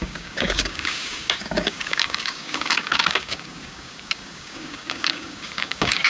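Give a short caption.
Plastic lure packet being handled and a soft-plastic lure being rigged on a hook: irregular crinkling, clicks and small rattles, with a few dull knocks.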